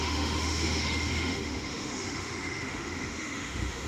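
Engine of a rice-hauling cart loaded with sacks running steadily under load while the cart is bogged in a hole in the paddy soil, trying to pull itself out.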